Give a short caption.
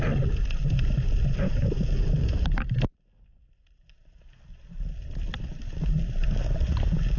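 Underwater water noise around a diving camera's housing: a low, dense rush with scattered clicks.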